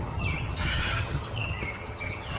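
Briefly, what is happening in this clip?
Outdoor background with a low rumble and birds chirping in short, repeated calls, while a horse moves on soft dirt with a few faint hoof thuds.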